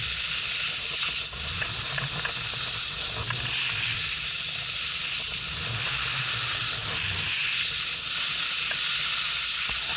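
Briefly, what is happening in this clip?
Continuous hiss of skis sliding and carving over snow, mixed with wind rushing over the camera's microphone as an uneven low rumble.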